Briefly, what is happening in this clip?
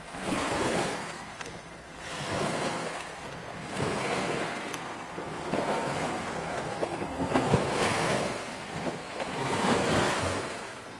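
Small waves breaking and washing onto a stony shore.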